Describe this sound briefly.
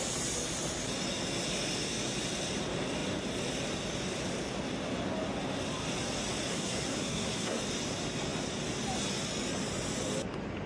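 Steady, hissy outdoor noise from a street work site where excavators are running, with no distinct event standing out.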